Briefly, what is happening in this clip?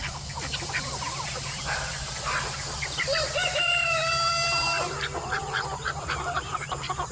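A flock of chickens clucking and calling.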